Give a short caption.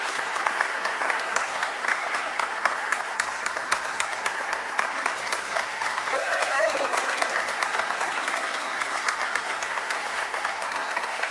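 Audience applauding steadily.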